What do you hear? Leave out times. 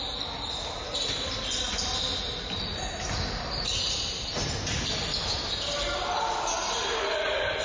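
A basketball game on a hardwood court in a large gym: the ball bouncing repeatedly on the floor, with players' shouts echoing through the hall.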